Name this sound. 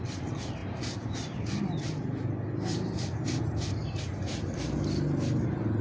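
spray bottle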